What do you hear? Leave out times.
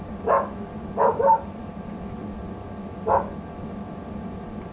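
Newborn Dalmatian-cross-Collie puppies giving short squeaky yelps, five in all.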